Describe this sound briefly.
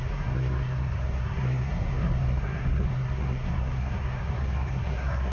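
Saga 27 AC motorboat's engine running at a steady speed, a constant low drone.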